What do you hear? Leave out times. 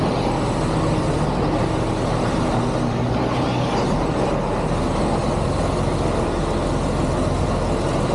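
Semi truck's diesel engine running steadily at low revs while the rig reverses slowly.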